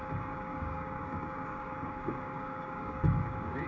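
Steady background hiss with a faint hum of two steady tones, the room noise of the capsule cabin, with a few faint low murmurs of voices.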